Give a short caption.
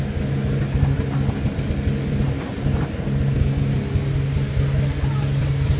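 Passenger boat's engine droning steadily, with wind buffeting the microphone and the rush of water in the wake.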